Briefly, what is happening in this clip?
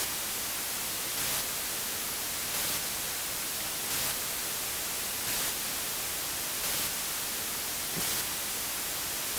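Loud, steady static hiss.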